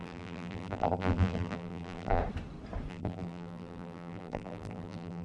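Cooked lobster shell being cut and cracked with a blade: two sharp cracks, about half a second in and again a second later, then a few faint clicks.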